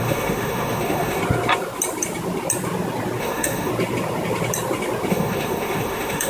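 Steel rolling pin rolled back and forth over potato dough on a marble board, giving faint, sharp, irregular clicks about once a second from about one and a half seconds in, over a low steady hum.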